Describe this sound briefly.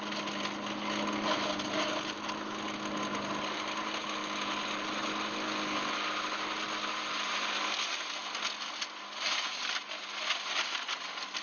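Patriot Forester chipper-shredder's 10 hp Tecumseh engine running steadily while leafy branches are shredded, with constant crackling and snapping from the rotor.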